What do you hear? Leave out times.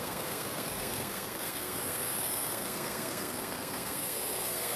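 Loud, steady rush of wind and water noise from a moving watercraft.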